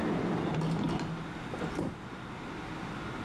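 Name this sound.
train door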